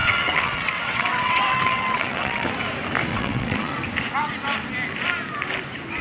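Distant shouting and calling from Australian rules footballers and spectators on the ground, many short calls and one longer held call about a second in.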